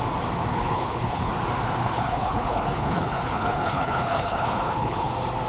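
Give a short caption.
Kawasaki Nippon Sharyo C751B metro train heard from inside the car while running through a tunnel: a steady rumble of wheels on rail with a low hum.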